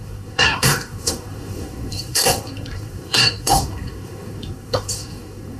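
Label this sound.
ladle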